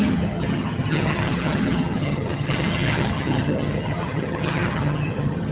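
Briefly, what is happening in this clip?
Double-stack intermodal freight train rolling past at close range: a steady rumble and clatter of wheels over the rails.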